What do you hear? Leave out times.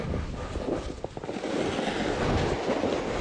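A sled towed on a rope across packed snow and ice, a continuous rough scraping rumble with irregular knocks, mixed with footsteps crunching in the snow.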